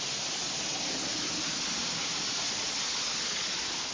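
Automatic tunnel car wash running: a steady, loud rush of water jets spraying a car while the rotating brushes scrub it.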